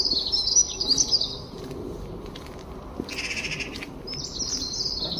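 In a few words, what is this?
songbird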